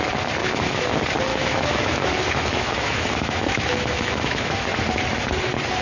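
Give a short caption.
Heavy rain falling steadily, with many sharp, close drop hits scattered through it.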